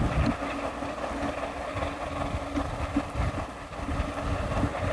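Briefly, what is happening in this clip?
Baldwin diesel locomotives running as they move a train, a steady engine drone with a constant tone, with wind buffeting the microphone in irregular low thumps.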